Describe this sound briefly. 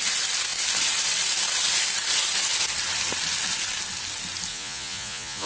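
Ginger, garlic, cumin and black pepper paste with whole spices sizzling in hot oil in a kadhai while being stirred with a spatula, with a few faint clicks.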